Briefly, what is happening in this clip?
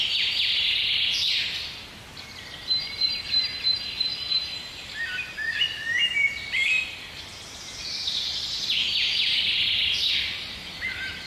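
Songbirds singing.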